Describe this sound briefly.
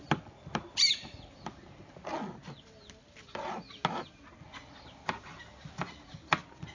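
Kitchen knife dicing radishes on a plastic cutting board: quick, irregular taps, with chickens clucking now and then.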